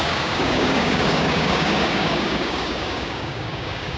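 Wooden roller coaster train rumbling along its track, a loud rolling noise that swells about a second in and then slowly fades.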